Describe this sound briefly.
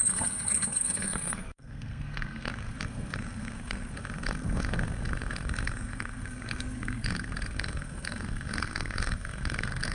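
Bicycle riding over pavement: steady wind rush on the microphone and tyre rumble, with small rattles and knocks from the bike over cracks and bumps, and car traffic passing.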